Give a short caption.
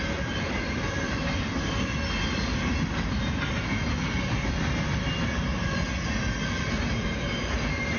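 BNSF double-stack intermodal freight train, container-laden well cars rolling past close by with a steady, loud rumble of steel wheels on rail. Faint high, steady tones from the wheels sit above the rumble.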